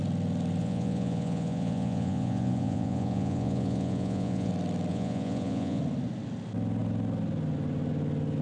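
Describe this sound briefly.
Lifted Chevy Blazer mud truck's engine running loudly at a steady speed while it crawls through water and mud.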